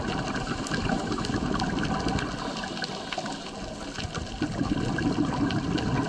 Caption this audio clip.
Scuba bubbles
Recorded during one of my scuba diving trips.